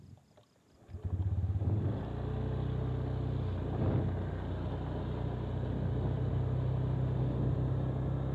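Motorcycle engine starting about a second in and then running steadily as the bike moves off. A few faint high pips come just before it starts.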